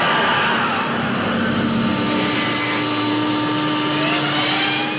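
A car racing past with a sudden rushing whoosh that falls away over about two seconds, followed by rising engine-like whines, over steady droning tones.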